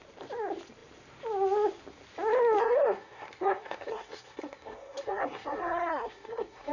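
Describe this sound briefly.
Newborn rough collie puppies whimpering and squeaking while suckling.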